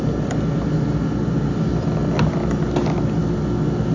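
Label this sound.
refrigerator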